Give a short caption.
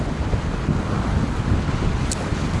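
Wind rumbling on the camera's microphone during a fast downhill ski run, with surges of hiss from skis scraping and carving across packed groomed snow in the turns.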